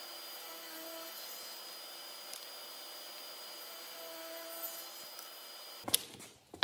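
Festool CSC SYS 50 cordless table saw running with a faint steady whine as it cuts thin walnut wedges, the tone changing briefly twice during the cuts. Near the end, a few sharp wooden clacks as the cut wedges are set down on one another.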